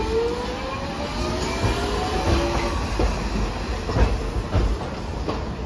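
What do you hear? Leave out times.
Hiroden 3950-series Green Liner articulated tram running over street track.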